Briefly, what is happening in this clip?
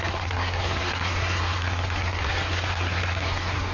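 Steady drone of an aircraft in flight: a deep continuous hum with a fast, even pulsing over it, like engine and rotor noise.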